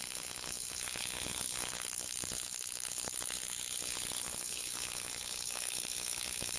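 Hand-built reverse-spring coil tattoo machine running: the heavy armature bar is driven by the copper-wound coils and gives a steady, even buzz. It cuts off suddenly near the end.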